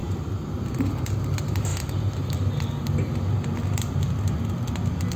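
Fine down on a plucked chicken crackling and popping as it is singed in a gas burner's flame, with scattered sharp pops, the loudest about three and a half seconds in, over a steady low hum.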